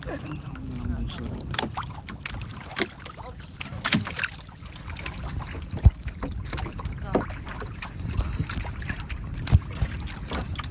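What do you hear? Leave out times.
Water sloshing and splashing against the hulls of moored outrigger boats, with wind on the microphone and scattered small clicks and splashes.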